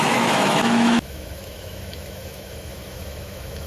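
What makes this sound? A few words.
mixer grinder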